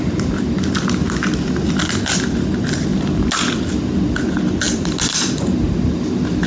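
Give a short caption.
Plastic Mini Brands capsule ball and small toy packaging being handled and opened.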